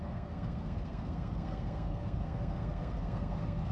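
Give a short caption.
MLW MX636 diesel-electric locomotive's ALCO 251 V16 engine running as it hauls a freight train slowly past, growing steadily louder as it approaches, with a steady whine above the low engine note.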